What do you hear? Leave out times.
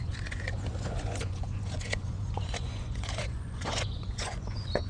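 A dog chewing at a scrap of leek, with scattered sharp clicks and rustles, while birds chirp now and then. Later there is light sloshing as the dog wades in shallow water.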